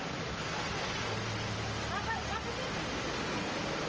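Loud steady rushing noise with people's voices faint underneath.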